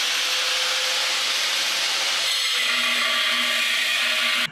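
Handheld grinder running steadily while cutting metal, with a steady high whine over the grinding noise, then shutting off abruptly near the end.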